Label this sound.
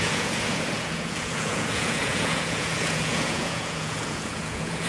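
waves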